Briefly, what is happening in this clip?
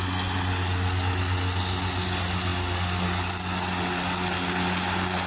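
EGO Power+ Select Cut 56-volt brushless cordless electric lawn mower running and cutting tall grass.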